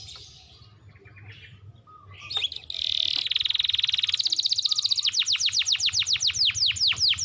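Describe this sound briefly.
Domestic canary singing.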